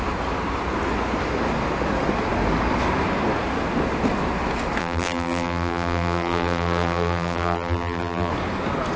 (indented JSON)
{
  "title": "Boulevard de la Chapelle, Paris, France - Metro and trains",
  "date": "2016-09-24 09:30:00",
  "description": "On the morning, somebody is cleaning the street. Metro and trains are passing by with big urban noises. At the end, walking by the street, I go inside the Paris gare du Nord station.",
  "latitude": "48.88",
  "longitude": "2.36",
  "altitude": "54",
  "timezone": "Europe/Paris"
}